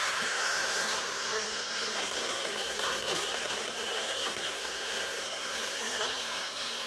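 Electric blender running steadily, puréeing a caramelized pepper mixture, then winding down near the end.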